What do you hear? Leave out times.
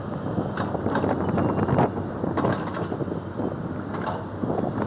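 Wind buffeting the microphone in uneven gusts over a steady low rumble.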